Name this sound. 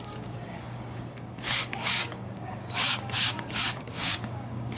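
spray bottle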